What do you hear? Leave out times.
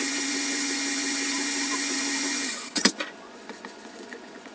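Electric stand mixer running, beating an egg into cake batter.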